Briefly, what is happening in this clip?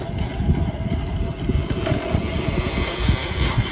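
Radio-controlled rock crawler's geared drivetrain working as it crawls over rock, its tyres scrabbling, with a few sharp knocks of the truck against the rock.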